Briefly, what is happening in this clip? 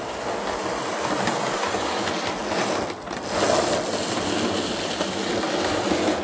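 Model train running along the layout's track.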